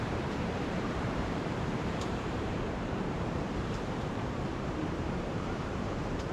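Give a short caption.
The fast-flowing Mandakini river rushing over rocks below the bridge: a steady, even roar of water, with a few faint clicks.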